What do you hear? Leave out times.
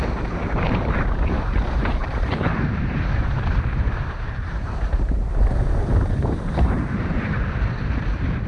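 Wind buffeting the camera microphone at skiing speed, about 35–40 km/h, with the scrape of skis on packed snow.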